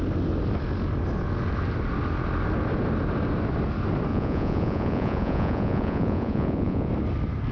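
Steady wind rush and rumble on the microphone of a moving scooter, with its engine and road noise underneath.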